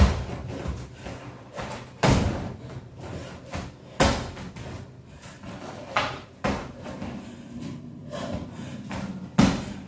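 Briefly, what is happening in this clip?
Sneakers landing with thuds on a wooden floor during jumping cardio exercises.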